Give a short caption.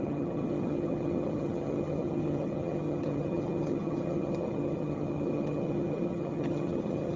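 Steady low rumble of background noise with a thin, steady high whine running over it; no bird calls.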